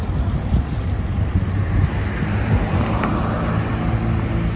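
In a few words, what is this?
road traffic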